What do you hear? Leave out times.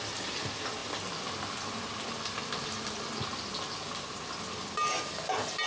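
Chopped onions sizzling in hot oil in a metal pot.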